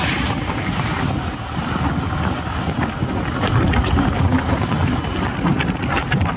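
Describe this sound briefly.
Bus in motion heard from inside: steady engine and road rumble with scattered rattles and knocks.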